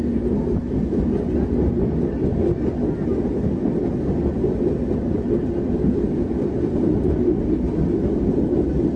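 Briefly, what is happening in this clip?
Vintage tram running on its rails: a steady, continuous rumble with faint scattered clicks.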